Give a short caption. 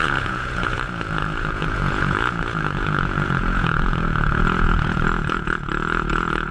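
A grass kart's Honda CRF450 single-cylinder four-stroke motocross engine at racing speed, heard from the driver's seat. It revs up and drops back again and again through the laps.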